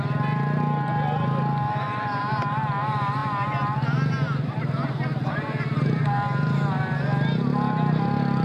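A voice over a public-address loudspeaker holds long, wavering drawn-out notes with short breaks between them. A steady low drone runs underneath.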